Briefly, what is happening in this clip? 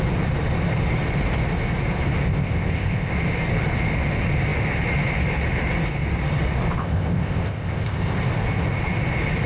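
Cabin noise of a Joetsu Shinkansen Max Toki bullet train running.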